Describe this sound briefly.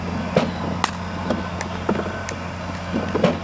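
Sharp pops of a pickleball paddle striking a hard plastic pickleball, around ten at irregular intervals.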